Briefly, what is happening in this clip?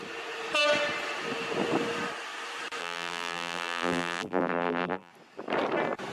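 British trains sounding their horns in several short cut-together clips.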